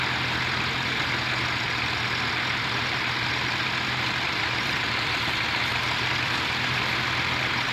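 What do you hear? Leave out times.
Vintage grey Ferguson tractor's engine running steadily under load as it pulls a mounted plough through stubble.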